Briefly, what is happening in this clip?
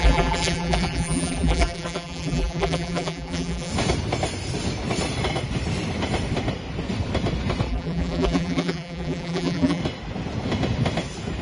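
Long JR container freight train, hauled by an electric locomotive, passing close by.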